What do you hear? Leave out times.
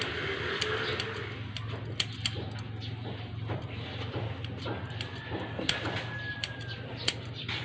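Hair-cutting scissors snipping hair held over a comb, a long series of quick, sharp clicks, over a steady low hum.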